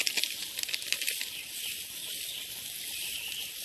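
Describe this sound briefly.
Open wood fire burning under a pot of boiling water.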